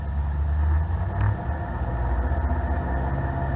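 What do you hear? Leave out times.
Jet boat's engine running under way, a steady low hum with water rush. It builds gradually.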